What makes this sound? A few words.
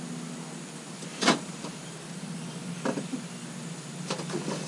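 plastic air box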